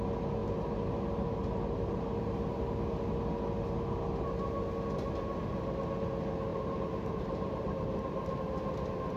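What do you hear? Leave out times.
Inside a Heuliez GX127 city bus at speed: a steady engine and road rumble.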